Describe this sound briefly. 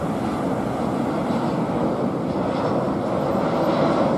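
Steady rumble of an Airbus A320-214's CFM56 jet engines as the airliner comes in on final approach with its landing gear down.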